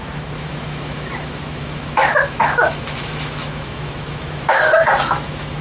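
A person coughing in two short bouts about two and a half seconds apart, each made of a few quick coughs, over a faint steady hum.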